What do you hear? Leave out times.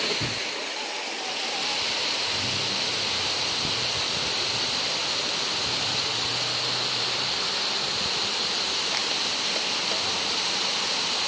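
Waterfall and stream rushing steadily.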